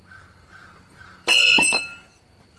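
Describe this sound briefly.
Steel throwing knives striking a wooden log target.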